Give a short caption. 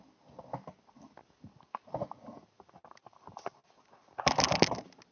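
Irregular knocks, clicks and scraping rustles from a handheld camera being moved.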